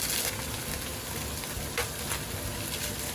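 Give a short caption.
Onions and canned tuna sizzling in oil in a frying pan.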